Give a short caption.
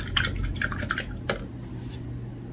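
Paintbrush dipped and stirred in a small container of water.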